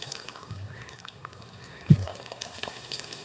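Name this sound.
pouring food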